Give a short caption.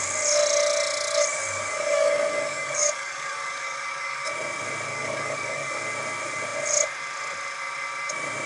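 Sieg mini mill's spindle motor spinning up and running with a steady whine while a 6 mm stub drill cuts into the crank.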